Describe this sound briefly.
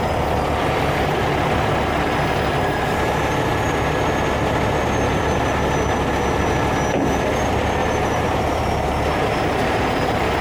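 Heavy rotator tow truck's diesel engine running steadily to power the boom hydraulics while it lifts a load on chains.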